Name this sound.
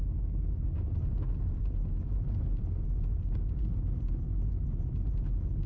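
vehicle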